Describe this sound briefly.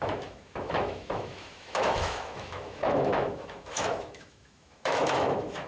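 Large sheet of thin 20 oz copper on the floor being walked and knelt on and handled, giving a run of sudden thumps and bangs that each fade quickly.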